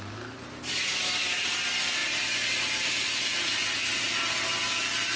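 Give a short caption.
A sawmill's large circular head saw driven by a 1936 Buick straight-eight engine.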